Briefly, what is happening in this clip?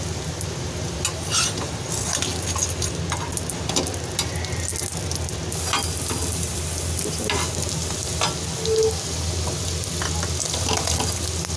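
Baida roti slow-frying in oil on a flat griddle (tawa), low enough for the egg filling to cook through. A steady sizzle with scattered small pops and crackles.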